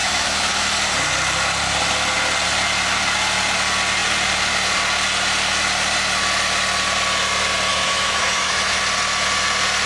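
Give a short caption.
Bare steel wheel rim spinning on the pavement with no tyre, a continuous metallic grinding and scraping that throws sparks, over a truck engine held at high revs.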